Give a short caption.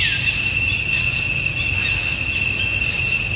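Steady high-pitched insect drone, one unbroken tone with its overtones, over a low rumble. A few short high calls fall in pitch.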